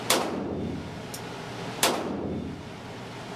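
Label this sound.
pistol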